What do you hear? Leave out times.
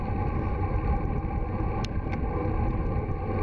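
Steady wind rush over the microphone of a bicycle-mounted camera riding downhill at about 20 to 40 km/h.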